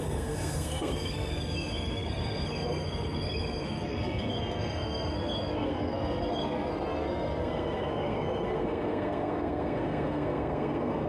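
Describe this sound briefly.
Indian Railways LHB passenger train rolling slowly along the platform.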